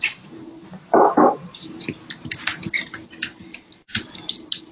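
Two dull thumps about a second in, then a run of irregular light clicks from computer keyboard typing and mouse clicks.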